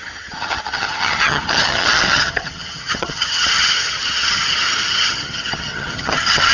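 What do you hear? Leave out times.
Snow scraping and hissing under a rider sliding down a groomed ski slope, with a low rumble.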